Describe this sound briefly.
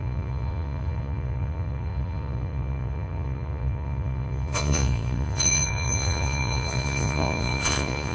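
OTIS traction passenger lift travelling down two floors: a steady low hum with a faint steady whine while the car moves.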